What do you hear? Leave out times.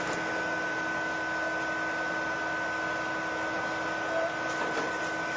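A machine running steadily: a constant hum with a steady whine held at a fixed pitch, and a few faint clicks.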